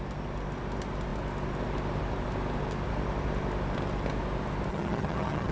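Small jeweler's torch flame held on a silver-solder joint, a steady rushing noise with a low hum underneath, as just enough heat is kept on to barely melt the solder and build up the joint.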